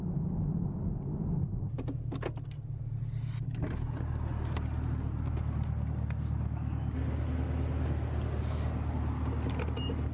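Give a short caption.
Car engine running while driving, heard from inside the cabin as a steady low hum, with a few abrupt cuts.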